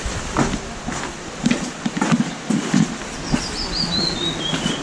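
Footsteps crunching along a rocky dirt trail, about two steps a second. Past the middle, a bird sings a run of high notes that fall step by step in pitch.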